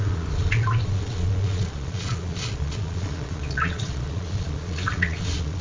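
Old Superior Lather Catcher safety razor scraping through lathered beard stubble in a handful of short, faint strokes, over a low steady hum.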